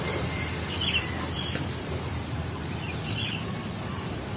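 Birds chirping a few times over a steady low background rumble, with a thin steady high insect drone throughout.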